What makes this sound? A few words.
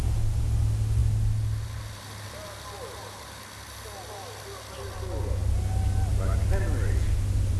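wind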